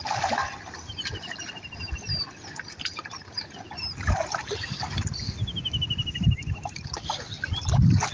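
Shallow water splashing and trickling as people wade and handle a fishing net, turning into heavier sloshing about seven and a half seconds in as a man crawls low through the water. A bird trills twice in the background.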